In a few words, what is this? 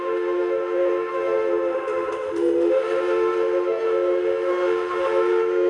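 steam locomotive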